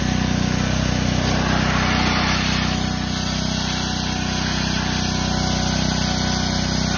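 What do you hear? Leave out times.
Pressure washer spraying a steady jet of water through a bare Willys L134 cast-iron engine block, flushing dirt out of its oil passages, with the washer's motor humming steadily underneath the hiss of the spray.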